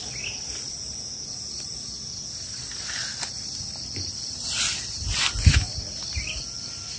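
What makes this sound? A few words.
footsteps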